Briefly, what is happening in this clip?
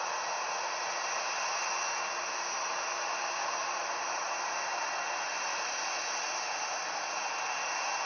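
Airbus A320-family airliner's jet engines running at taxi power as it rolls past close by: a steady loud hiss with several high whistling tones.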